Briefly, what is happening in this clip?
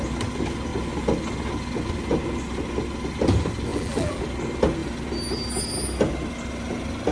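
Mack MRU rear-loader garbage truck idling, with knocks and bangs as plastic carts are tipped into the rear hopper.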